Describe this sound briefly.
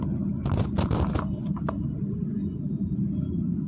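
Dry dirt being crumbled by hand in a plastic bucket, picked up through a damaged microphone as loud crackles and pops over a steady low electrical buzz.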